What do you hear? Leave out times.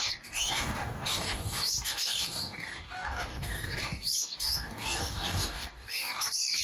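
A flock of rainbow lorikeets calling, a busy mix of sharp screeches and chattering chirps that comes in irregular bursts.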